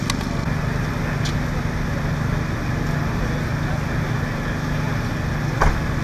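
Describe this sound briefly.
A steady engine drone at idle, with about four short, sharp metallic knocks.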